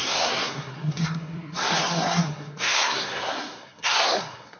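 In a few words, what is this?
trowel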